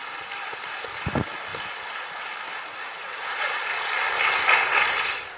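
Audience applauding, swelling a little after the middle and fading out near the end, with one low thump a little over a second in.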